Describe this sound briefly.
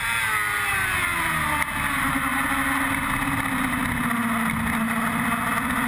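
Yamaha R6 inline-four engine at speed on track, its revs climbing and falling as the bike runs through corners and straights, with sudden drops in pitch between climbs, under heavy wind noise on the onboard microphone.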